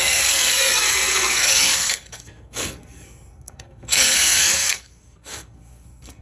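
Cordless drill running as it pre-drills a pilot hole for a screw into a hardwood tabletop, a steady motor whine that wavers in pitch and stops a little under two seconds in. A second short burst of drilling comes about four seconds in, with a few light knocks in between.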